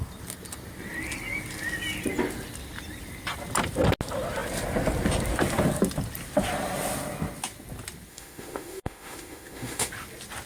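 Scattered knocks, clicks and rustling as someone steps into a motorhome through its entry door, with one loud thump about four seconds in.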